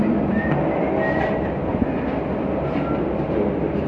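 Steady low rumble and hiss of background noise, with no gunshots.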